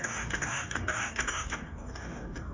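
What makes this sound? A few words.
spray bottle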